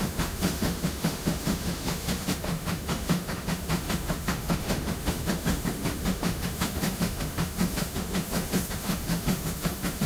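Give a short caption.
GWR Collett Goods 0-6-0 steam locomotive running under steam, heard from the footplate: a quick, even beat of exhaust, with steam hiss and the wheels running on the rails.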